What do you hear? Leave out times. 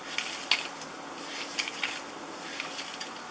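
Light, irregular clicks and taps from a wooden whirligig's cam mechanism turning, its figures on wire rods bobbing up and down, over faint room hiss.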